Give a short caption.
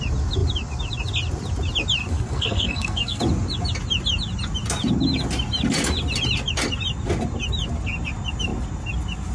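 A flock of young chicks peeping continuously: many short, high, falling chirps, several birds at once.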